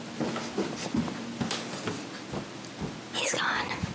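A person whispering faintly, with one louder breathy whisper near the end, over light ticks and knocks from the handheld camera moving.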